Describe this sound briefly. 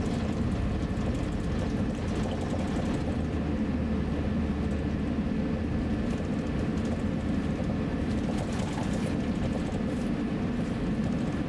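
Steady cabin noise inside an Airbus A350-900 taxiing: a low, even rumble of the jet at taxi power and its airflow, with a faint high steady whine.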